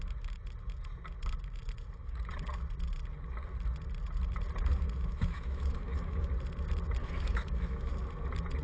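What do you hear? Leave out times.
Dog scooter rolling fast over a dirt track, picked up by a camera on its handlebars: a steady low rumble of the wheels and rig, with an occasional sharp knock.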